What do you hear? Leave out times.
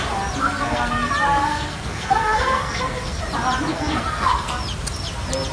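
Birds calling.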